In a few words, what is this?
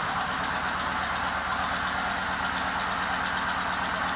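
motorcycle engine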